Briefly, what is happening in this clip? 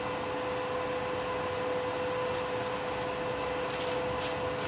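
Multipro MMA 120 G-KRK inverter welder in use for manual argon (TIG) welding: a steady hum.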